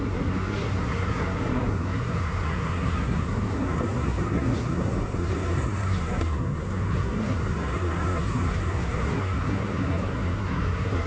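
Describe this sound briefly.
Steady wind rush on the microphone with tyre noise from a bicycle riding along a paved path, an even, continuous noise with a strong low rumble.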